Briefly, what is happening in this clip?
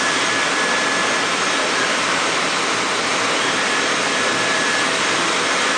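C.R. Onsrud F98HM25 5-axis CNC mill running, its spindle driving a small router bit through a Ren foam block with a steady loud rushing noise.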